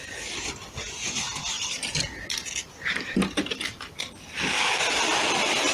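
A bare hand rubbing and sweeping fresh snow on a car's roof and boot, with a few sharp clicks around the middle and a longer, louder sweep about four and a half seconds in.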